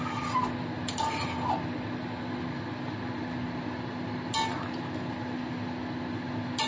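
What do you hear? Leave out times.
A metal spatula stirring mutton curry in a kadai, scraping through the thick gravy, with several sharp clinks of spatula on pan. Under it runs a steady hum.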